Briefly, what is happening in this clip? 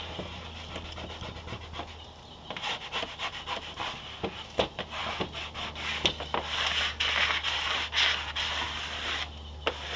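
A squeegee rubbing and scraping over a vinyl decal on a camper trailer's side wall in repeated strokes, pressing down vinyl that lifted when the transfer tape was peeled before the wet-applied decal had dried. A steady low hum runs underneath.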